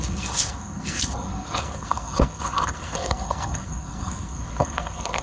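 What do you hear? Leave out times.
A worn Timberland leather boat shoe handled against a concrete step: a few short brushing scrapes.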